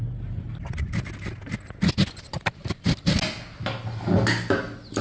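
Irregular clicks, taps and scraping from fabric and sewing gear being handled while a blouse side seam is stitched, over a low steady hum.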